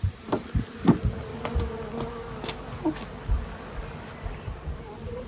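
Honeybees buzzing, a steady hum that dips in pitch for a moment, mixed with a series of sharp knocks and thumps, the loudest about a second in.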